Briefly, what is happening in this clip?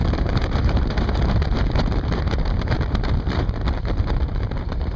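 Motorcycle riding at speed heard from on board: wind buffeting the microphone over the engine's running note.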